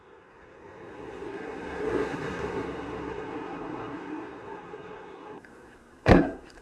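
A car passes by, its noise swelling and then fading over several seconds. Then a car door shuts with a single loud thump about six seconds in.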